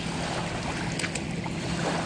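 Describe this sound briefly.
A steady low motor drone over wind and lapping water, with small splashes as a dog steps and noses about in the river shallows.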